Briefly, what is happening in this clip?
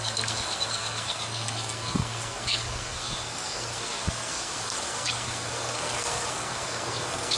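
House sparrows chirping.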